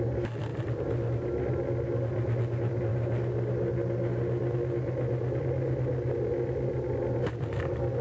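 An engine running steadily with an even, unchanging hum, and a couple of faint clicks about half a second in and near the end.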